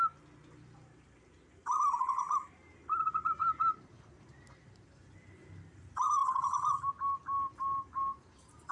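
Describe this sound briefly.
Zebra doves (perkutut) singing in turn.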